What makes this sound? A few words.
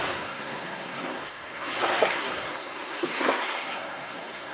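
ocean waves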